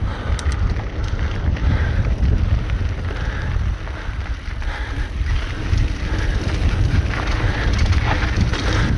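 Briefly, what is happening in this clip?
Wind buffeting the microphone and the rumble of a mountain bike's tyres on a dirt singletrack at speed, with scattered clicks and rattles from the bike.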